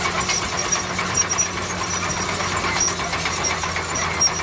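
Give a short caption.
Shantui bulldozer's diesel engine working under load, with a constant rattle of clanking from the machine and its tracks.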